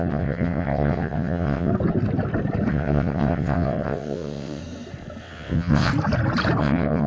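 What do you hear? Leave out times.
Scuba diver's breathing heard underwater.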